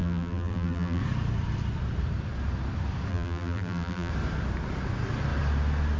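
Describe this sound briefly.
A road vehicle's engine running with road noise, steady and continuous.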